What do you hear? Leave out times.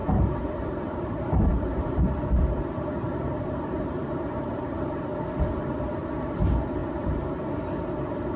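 A steady mechanical hum made of several fixed tones.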